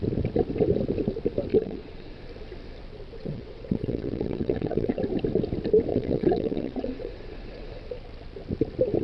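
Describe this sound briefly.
Scuba divers' exhaled breath bubbling out of the regulator underwater, in a slow breathing rhythm.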